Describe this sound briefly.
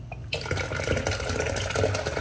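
Blended watermelon poured from a blender jar into a pitcher of water.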